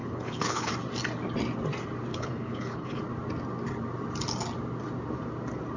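Close-miked biting and chewing of a torta, the crusty toasted roll crackling in scattered crunches, with denser bursts about half a second in and again near the middle. A steady low hum runs underneath.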